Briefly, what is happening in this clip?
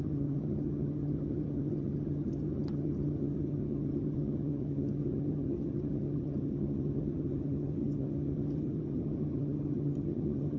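Steady low rumble of an airliner's jet engines and rushing air, heard inside the passenger cabin after takeoff.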